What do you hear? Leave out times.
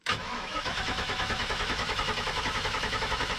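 Starter cranking the carbureted gasoline engine of a 1987 Fleetwood Bounder motorhome: a click.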